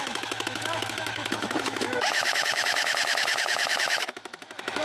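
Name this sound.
airsoft gun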